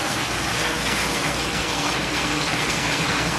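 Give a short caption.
Steady splashing of a pool water feature: a sheet of water spilling from a low stone wall into a swimming pool.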